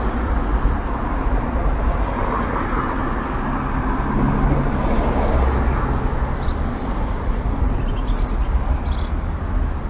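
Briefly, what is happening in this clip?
Outdoor field-recording ambience: a steady low rumble with small birds giving short chirps now and then through it.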